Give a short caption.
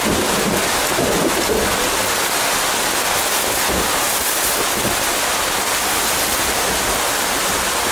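Heavy rain falling steadily.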